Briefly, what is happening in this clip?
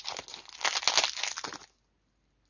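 Fingers tearing and peeling a foil-lined printed wrapper off a lollipop and crinkling the clear cellophane beneath it. A few faint clicks come first.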